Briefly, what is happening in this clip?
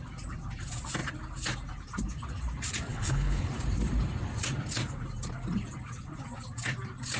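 Chef's knife slicing through small kamias (bilimbi) fruits and striking a plastic cutting board.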